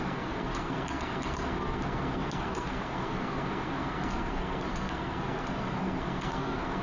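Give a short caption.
Irregular clicks of a computer mouse and keyboard keys, coming in small clusters, over a steady low room hum.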